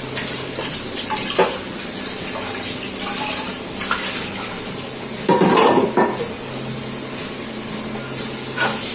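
A metal spoon clinking and scraping against a steel pan while stirring frying vegetables, over a steady hiss. The loudest knocks come in a quick cluster about five and a half seconds in.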